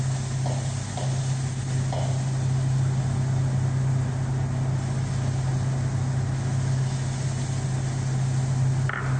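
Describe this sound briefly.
Steady low hum with a hiss, as from a running motor or fan, with light clinks and clatters of kitchenware now and then.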